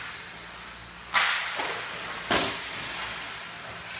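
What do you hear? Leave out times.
Ice hockey pucks being shot.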